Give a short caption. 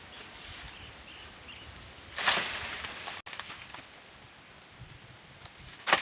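Banana leaves and undergrowth rustling as someone pushes through them with a long bamboo pole.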